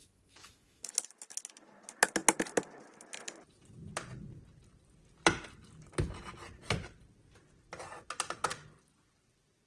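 Clusters of quick light clicks and taps, with a few single duller knocks between them, in a small room.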